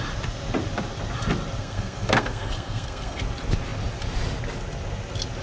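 Small clicks and handling noises of hands working on engine wiring, a few sharp ticks spread through, over a steady low rumble.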